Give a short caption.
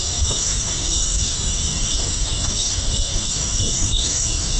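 Steady high-pitched chorus of crickets and other night insects, with a few faint clicks.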